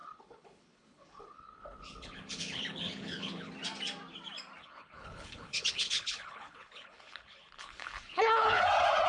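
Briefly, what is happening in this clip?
A group of domestic turkey toms gobbling.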